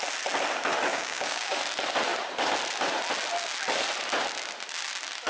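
Japanese 'goldfish' water fireworks (suichū kingyo hanabi) darting across the water surface, hissing and crackling with many rapid pops, growing louder near the end.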